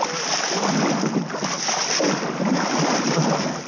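Kayak paddle strokes splashing in the water, a few short irregular splashes over a steady wash of moving water.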